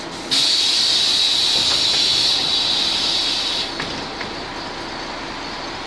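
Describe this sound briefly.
Aboard a 1991 Ikarus 280 articulated bus.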